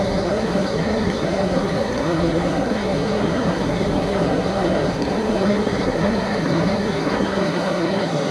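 Cordless drill running continuously at a steady speed: an even motor whir with a faint high whine.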